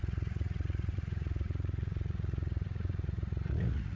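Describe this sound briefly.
Triumph Rocket III Roadster's 2.3-litre inline three-cylinder engine idling in neutral.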